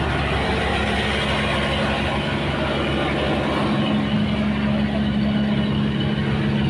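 An engine running steadily at a constant speed, loud, with an even low hum that does not change.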